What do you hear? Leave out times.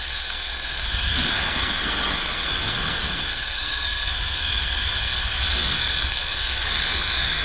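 Helicopter rotor and turbine heard from inside the cabin with the door open: a steady high turbine whine over a heavy rotor rumble.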